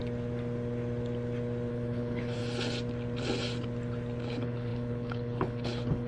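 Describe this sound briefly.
Microwave oven running with a steady hum.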